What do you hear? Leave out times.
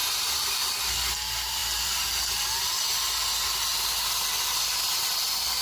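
Hydraulic system of a homemade 1/8-scale RC Cat 390F excavator running, with a steady high whine and hiss.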